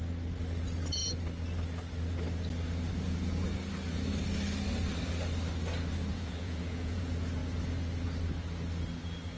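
A vehicle engine running steadily, a constant low hum that holds the same pitch throughout.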